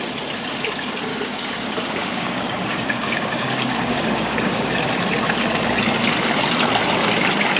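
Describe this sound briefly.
Water running steadily from pipework beside a wire annealing furnace.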